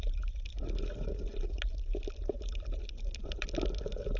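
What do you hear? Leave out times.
Water gurgling and bubbling: a steady low rush with many small, irregular clicks and pops.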